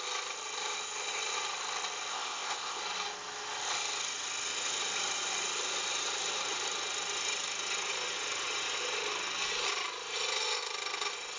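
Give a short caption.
Skew chisel cutting a pen blank spinning on a wood lathe, a steady shaving cut over the lathe's hum that eases off briefly a few times. This is the final shaping, taking the blank down to the diameter of the bushings.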